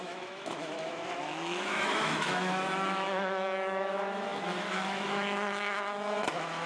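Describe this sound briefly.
Ford Fiesta rally car's engine driven hard, its revs climbing and dropping again and again through gear changes and corners, with a few sharp cracks along the way.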